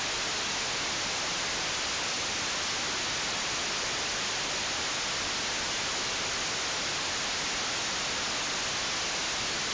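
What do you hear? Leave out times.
Loud, steady static hiss from an analog FPV video receiver that is picking up no signal from the quad's video transmitter.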